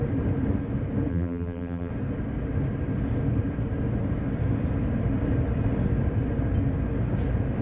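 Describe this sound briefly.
Ride noise of a moving train heard from inside the carriage: a steady low rumble of wheels on rail, with scattered clicks over the rail joints.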